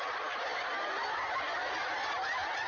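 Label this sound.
audience laughter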